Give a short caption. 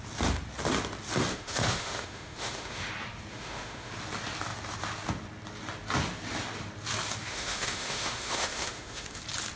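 Plastic wrapping being pulled and crumpled off a machine, crinkling throughout.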